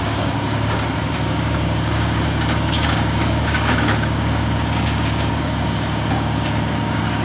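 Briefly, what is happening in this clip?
Front-loader garbage truck's diesel engine running as the truck manoeuvres, with a steady high whine.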